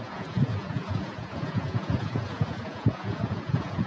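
Low, irregular background rumble over a faint steady hiss.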